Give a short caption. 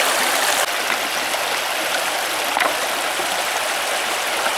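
Shallow river water running over stones, a steady rushing.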